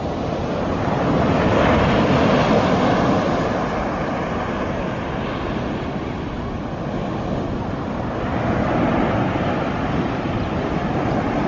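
Ocean surf breaking close to shore, a steady wash that swells louder three times as waves break and roll in.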